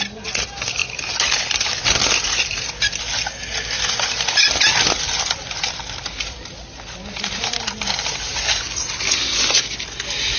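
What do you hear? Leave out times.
Handling noise of a wooden cage with wire bars as a wild-caught goldfinch is taken out of it: scattered light clicks, knocks and rustling.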